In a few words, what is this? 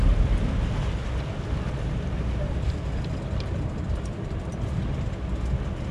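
boat engine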